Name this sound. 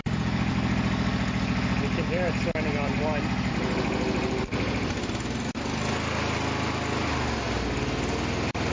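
lawn tractor engine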